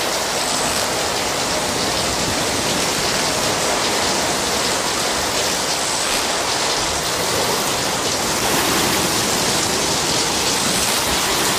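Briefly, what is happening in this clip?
Steady rushing water noise with slow rises and falls in level.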